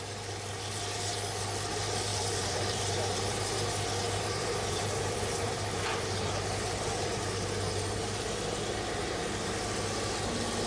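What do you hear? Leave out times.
Hitachi hydraulic excavator's diesel engine running steadily.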